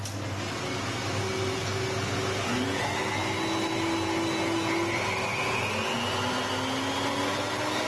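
Table-mounted router switched on and running steadily at its lowest speed setting, turned right down as a precaution for a newly fitted round-over cutter. It starts abruptly, and its whine carries several tones that slowly rise in pitch from about two and a half seconds in.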